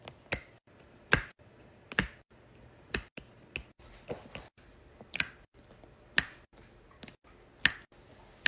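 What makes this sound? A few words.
diamond painting drills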